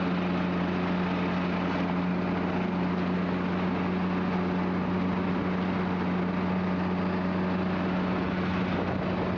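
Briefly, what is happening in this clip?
Riding lawn mower's engine running steadily at a constant speed, a continuous low hum with no change in pitch or level.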